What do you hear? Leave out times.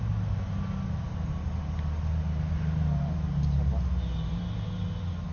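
Steady low engine rumble, like a vehicle running at idle, with faint voices in the background.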